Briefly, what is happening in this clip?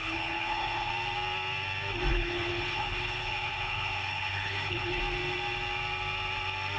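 Barqueta Outeda MK1 hillclimb race car's engine at high revs under hard acceleration.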